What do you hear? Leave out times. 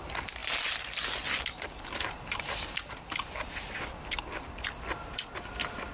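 Disposable wooden chopsticks in a paper sleeve being handled: scattered sharp clicks and taps.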